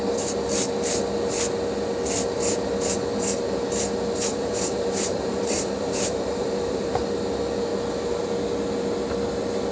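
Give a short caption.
Spray painting in a small hobby spray booth: the extraction fan runs with a steady hum under the hiss of paint spraying onto a die-cast car part.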